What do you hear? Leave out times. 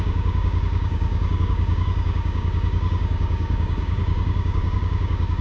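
Honda Africa Twin CRF1000L's parallel-twin engine running steadily with an even, rapid low pulse and no revving. A thin steady whine sits above it.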